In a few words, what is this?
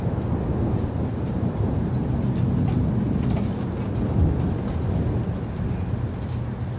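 thunderstorm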